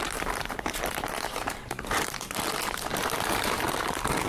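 Plastic snack bag crinkling as marshmallows are shaken out of it into a bowl. The rustling gets denser and louder about one and a half seconds in.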